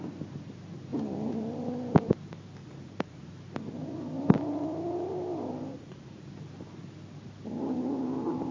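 Young kitten growling, three drawn-out growls with the middle one longest, guarding a chunk of chicken it has found. A few sharp clicks fall between the first two growls.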